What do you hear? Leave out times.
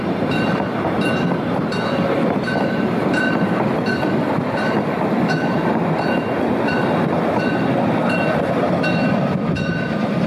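Coaches of a 750 mm narrow-gauge train rolling past close by, wheels clicking over the rail joints with short metallic ringing tones in a regular rhythm.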